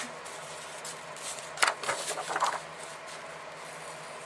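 Paper rustling as a sheet of patterned decorative paper is handled and slid over foam board: a brief rustle at the start and a louder burst of rustling about one and a half seconds in.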